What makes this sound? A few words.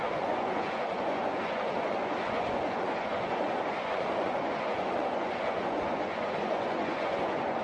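level crossing alarm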